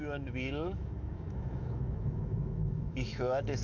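Steady road and engine noise heard inside a moving car's cabin, with a man's voice briefly in the first second and again near the end.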